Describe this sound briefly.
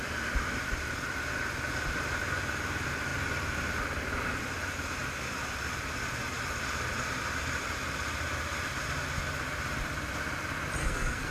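Honda CBF500's parallel-twin engine running steadily as the motorcycle is ridden, with road and wind noise on a helmet-mounted camera and a few brief knocks.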